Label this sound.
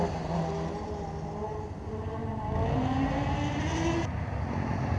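quad bike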